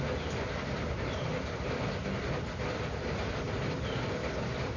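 Heavy rain falling, a steady noise without let-up.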